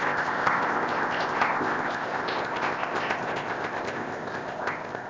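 Congregation applauding, a dense patter of many hands clapping that tapers off near the end.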